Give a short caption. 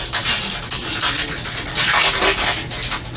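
Foil trading-card pack wrapper being torn open and crinkled in gloved hands.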